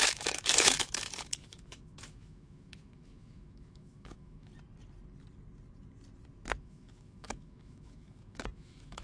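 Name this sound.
foil pack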